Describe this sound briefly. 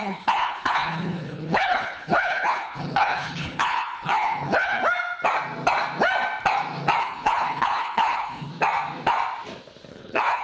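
A Boston terrier puppy and a dachshund barking at each other in play.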